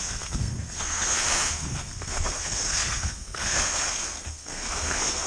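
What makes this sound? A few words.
skis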